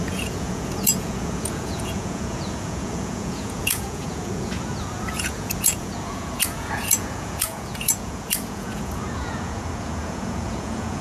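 Sterling silver Zippo lighter's hinged lid flipped open and snapped shut, about eight sharp metallic clicks, spaced out at first and coming faster in the second half.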